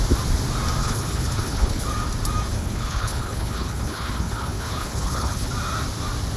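Chickens clucking faintly, a run of short repeated calls.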